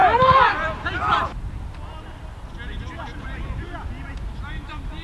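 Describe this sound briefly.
Players' voices shouting on an open football pitch during goalmouth play, over a steady low wind rumble on the microphone.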